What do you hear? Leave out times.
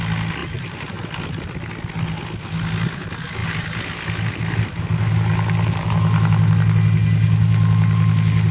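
Search-and-rescue helicopter flying low past.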